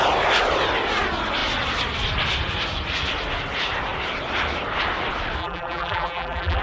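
BF Turbines B100F jet turbine of a radio-controlled jet passing close at speed, loudest at the start with its whine dropping in pitch as it goes by. It then settles into a steadier, fainter sound as the jet climbs away.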